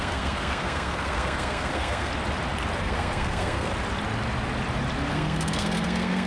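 Water rushing and splashing along the hull of a Zodiac inflatable moving on an electric trolling motor, over a steady low rumble. In the last two seconds a low hum comes in and rises in pitch.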